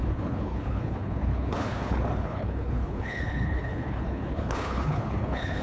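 Badminton court sounds between rallies: two sharp knocks about three seconds apart, each echoing briefly in the hall, and two short high squeaks of court shoes on the mat, over a steady low hum.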